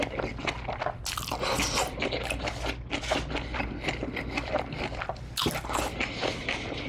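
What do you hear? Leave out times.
Close-miked mouth sounds of someone eating grilled bulgogi and kimchi: wet chewing with crisp crunches and a rapid run of small clicks.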